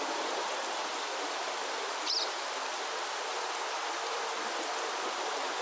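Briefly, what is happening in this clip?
Forest nature ambience.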